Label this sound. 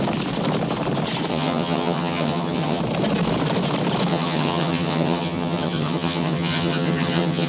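horse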